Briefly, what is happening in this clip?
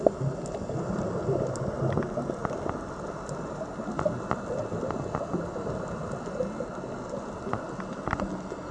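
Scuba diver's breathing through a regulator underwater.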